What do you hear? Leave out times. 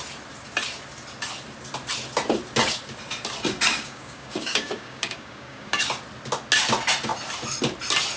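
Metal ladle scraping and knocking against an iron wok as salt with peppercorns and star anise is stirred and tossed dry over the flame, the salt grains rustling.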